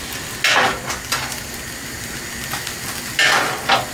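Short scraping, sizzling bursts as butter is rubbed onto hot oven-grilled whole tilapia on a wire rack over a tray of drippings. One comes about a second in, then two close together near the end.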